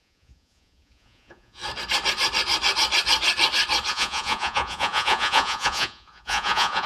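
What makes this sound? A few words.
file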